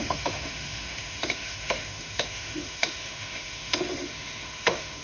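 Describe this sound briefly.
Wooden spatula scraping and knocking against a non-stick pan while stir-frying pork and garlic cloves, with irregular sharp knocks over a steady sizzle.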